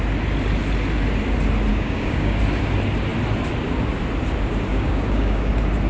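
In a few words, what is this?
street ambience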